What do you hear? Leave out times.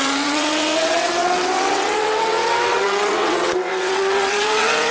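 Historic Formula One cars' racing engines at full throttle, one car after another, each climbing in pitch through the gears with sharp drops at the upshifts.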